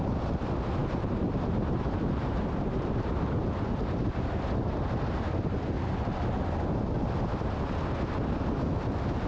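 Wind buffeting the microphone of a motorcycle on the move, a steady loud low rumble.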